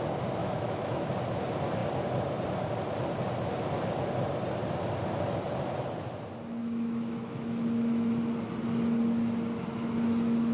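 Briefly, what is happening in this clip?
Aircraft engine and slipstream noise heard from aboard a camera plane in flight.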